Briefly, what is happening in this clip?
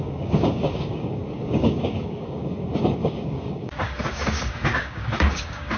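Steady rumble of a moving train heard from inside the carriage.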